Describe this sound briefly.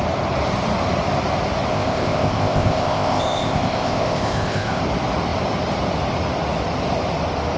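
Cabin running noise of an SMRT CT251 electric metro train travelling through a tunnel: a steady rumble of wheels on rail with a constant rushing noise.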